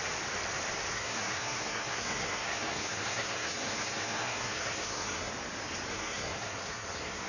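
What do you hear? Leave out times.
Heavy hurricane rain and floodwater rushing through a flooded street.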